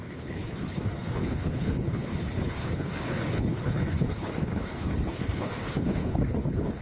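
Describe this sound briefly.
Hamburg S-Bahn electric train running past close by, its wheels rumbling on the rails with a thin high whine over the top.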